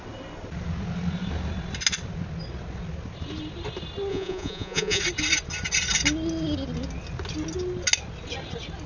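Indistinct voices over a low steady rumble, with a short run of sharp clicks about halfway through.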